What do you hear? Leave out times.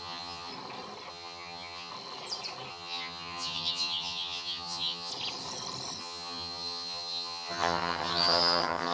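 Outdoor ambience with a steady high-pitched insect trill and scattered short bird chirps.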